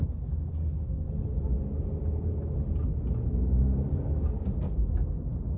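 Suzuki hatchback's engine and road rumble inside the cabin as the car accelerates in second gear from low speed.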